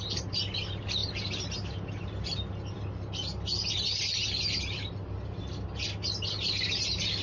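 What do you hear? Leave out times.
Caged lovebirds calling.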